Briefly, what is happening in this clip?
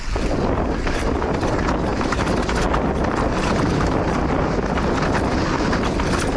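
Steady wind buffeting the microphone, over the rumble of an electric mountain bike's tyres rolling down a rough, rocky trail.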